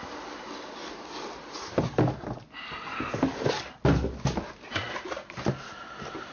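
Cardboard boxes scraping and rubbing as a long inner box is slid out of a larger shipping box, with a few dull thumps, the loudest about three and a half seconds in.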